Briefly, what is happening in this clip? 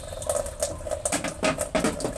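Lidded pot boiling on a lit LPG gas range: constant irregular bubbling and crackling over a steady hum.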